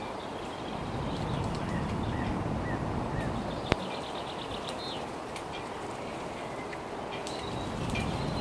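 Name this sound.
songbird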